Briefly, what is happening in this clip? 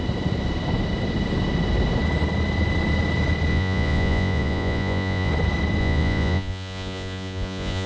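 Helicopter cabin noise in flight: a loud, steady rumble with high, steady whines on top.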